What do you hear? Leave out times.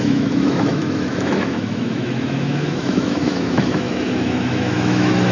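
Road vehicle engines running steadily with traffic noise.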